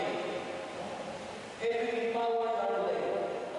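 Voices singing through a microphone and loudspeakers, with long held notes and a short break about halfway through.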